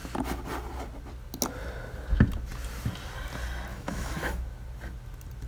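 Rustling and rubbing of a corduroy jacket sleeve close to the microphone, with a few scrapes and clicks and a dull knock a little under two and a half seconds in.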